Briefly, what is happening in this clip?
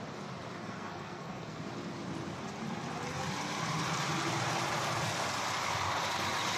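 Heavy goods lorries with curtainside trailers driving past one after another, diesel engines running low under a steady hiss of tyres on wet tarmac.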